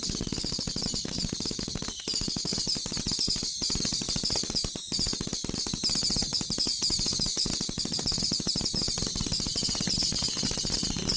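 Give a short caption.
Fireworks going off at close range.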